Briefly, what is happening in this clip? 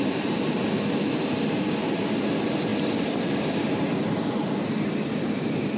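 Steady in-flight cabin noise inside a Boeing 737: jet engine drone and rushing airflow.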